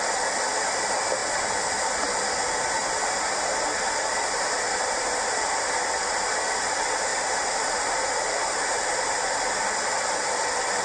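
Steady, loud rushing hiss with no pitch or rhythm, unchanging throughout.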